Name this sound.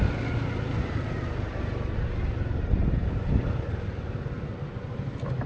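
motor scooter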